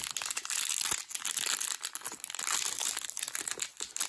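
Small packaging bag crinkling in the hands as it is opened, a dense run of irregular crackles.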